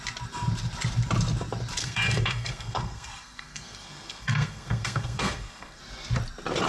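Chopped potatoes tumbling out of a stainless mesh colander into an enamel pot, with a rattle of knocks and clatters from the colander and pot, and a couple of sharper knocks about four and a half seconds in. A short rush of noise near the end.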